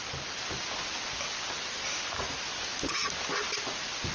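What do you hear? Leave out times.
Kittens' paws and claws tapping and scrabbling on a hardwood floor as they wrestle: a few soft knocks early.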